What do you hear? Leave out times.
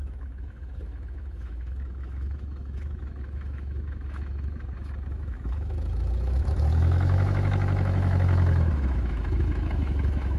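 Original 1931 Ford Model A's four-cylinder flathead engine, running in a bare chassis as it drives past.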